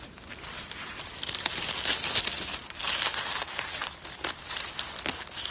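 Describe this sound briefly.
Dry fallen leaves and moss rustling and crackling under a hand as a young bolete is dug out and lifted from the forest floor.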